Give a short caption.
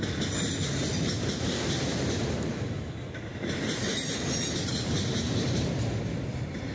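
Freight cars of a long intermodal train rolling past close by: a steady rumble of steel wheels on rail.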